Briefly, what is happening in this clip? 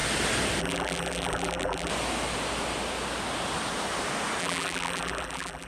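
Small waves breaking and washing up a sandy beach.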